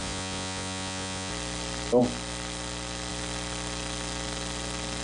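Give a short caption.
Steady electrical mains hum with faint hiss.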